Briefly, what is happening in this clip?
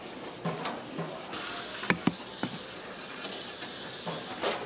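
Bakery kitchen work: scattered clinks and knocks of utensils and equipment.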